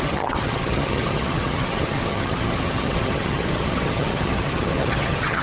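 Insects singing in a steady, high-pitched drone, with a faint regular pulsing above it. Footsteps crunch on gravel twice: about half a second in and again near the end.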